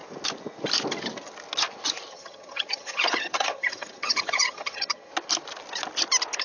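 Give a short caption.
Irregular clicks, clacks and scrapes of Versetta Stone manufactured-stone panels being picked from a stack and test-fitted against the wall, with the light jangle of tool belts.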